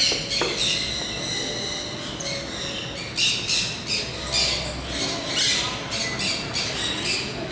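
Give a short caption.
Other birds squawking and chirping with many short, high calls in quick succession.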